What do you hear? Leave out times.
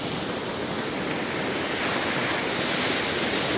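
Ocean surf.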